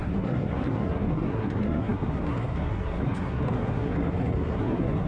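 Car driving on a gravel road: a steady rumble of tyres on loose gravel mixed with heavy wind buffeting the microphone of a camera mounted on the outside of the car.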